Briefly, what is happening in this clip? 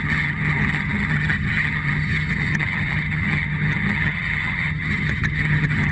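Snowboard sliding and carving over snow, heard through a camera mounted on the board: a loud, steady rumble of the board on the snow, with wind on the microphone.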